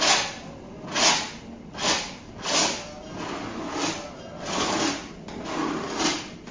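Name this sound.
paintbrush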